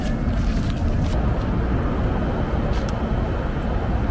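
A vehicle's engine idling: a steady low rumble, with a few faint clicks.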